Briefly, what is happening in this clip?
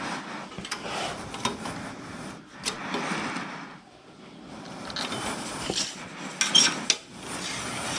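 Handling noise while a tape measure is run along an aluminium cart frame: rustling and shuffling with scattered light metal clinks and taps.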